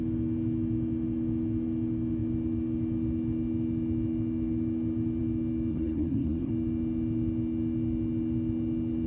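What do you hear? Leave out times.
Cabin noise of a Boeing 737-800 in flight: the steady drone of its CFM56-7B turbofan engines, two strong low hums over an even rush of air.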